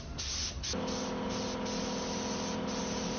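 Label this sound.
spray gun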